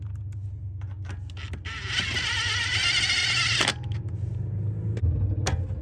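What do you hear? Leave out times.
Pliers levering against a bolt head to pry the grease cap off a front wheel hub: scattered metal clicks, knocks and scrapes.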